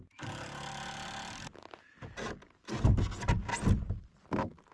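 Cordless drill running steadily as it drives a screw through an aluminum angle bracket into plywood, stopping sharply a little under two seconds in. A run of louder knocks and clunks follows as the plywood ramp is handled.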